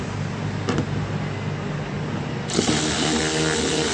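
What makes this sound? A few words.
power tool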